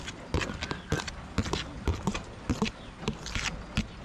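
A spoon tapping and scraping against a plastic plate as sliced red onions are pushed off it into a bowl: a quick, irregular run of sharp clicks and knocks with a few short scrapes.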